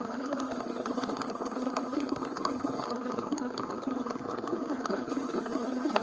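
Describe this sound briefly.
Ducati Hypermotard's V-twin engine running steadily as the motorcycle is ridden along.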